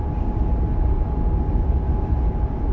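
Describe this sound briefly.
Running sound inside a Hankyu 8000-series electric train car with Toshiba GTO-VVVF control, travelling at a steady speed: a deep rumble of wheels on rail with a steady high tone and a couple of faint clicks.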